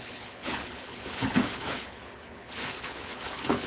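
Packaging rustling and crinkling as items are dug out of a cardboard box. It comes in several short bursts with a sharp knock or two; the loudest is about one and a half seconds in.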